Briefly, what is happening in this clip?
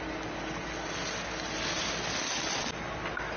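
Alpine race skis carving and scraping on hard-packed snow in giant slalom turns as the racer passes close by.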